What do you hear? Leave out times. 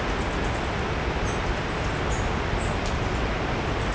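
Steady rushing outdoor noise with many short, high bird chirps scattered over it.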